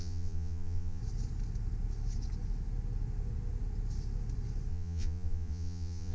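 The Mercedes ML320 CDI's 3.0-litre V6 turbo diesel idling steadily, a low even rumble heard from inside the cabin. Light handling noises sit over it, with one sharp click late on.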